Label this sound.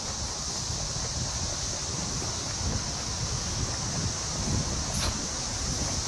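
wind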